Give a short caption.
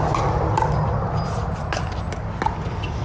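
Pickleball paddles hitting a hollow plastic ball during a rally.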